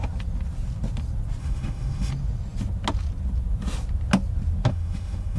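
Plastic side cover of a Westinghouse iGen2500 inverter generator being pressed back into place by hand: scattered light clicks, then three sharper knocks in the second half, the loudest two about half a second apart near the end. A steady low rumble lies under it all.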